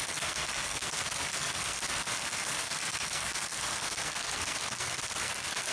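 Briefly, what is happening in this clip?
Heavy rain falling steadily on a wooden deck, garden leaves and a thatched roof edge, with water running off the thatch: an even, dense hiss of drops that does not let up.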